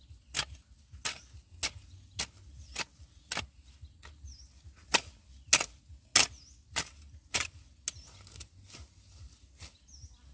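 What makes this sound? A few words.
chopping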